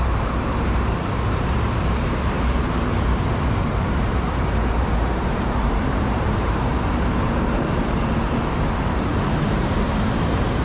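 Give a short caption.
Road traffic: a steady low rumble of engines and tyres, echoing under a concrete flyover.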